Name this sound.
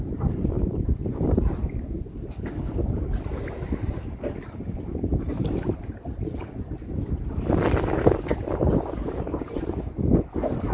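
wind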